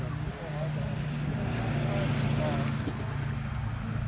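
An engine running steadily with a low hum that grows a little louder in the middle, under faint background voices.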